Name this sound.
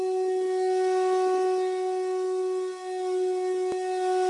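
wind instrument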